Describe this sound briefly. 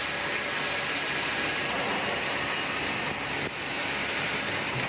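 Bridgeport CNC machining center drilling a workpiece under flood coolant: steady, loud spindle and cutting noise mixed with the hiss and splash of the coolant spray.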